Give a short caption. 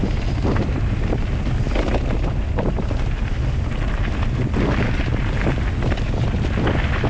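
Heavy wind buffeting the microphone of a camera moving fast down a trail: a steady loud low rumble with rough, crackly noise over it.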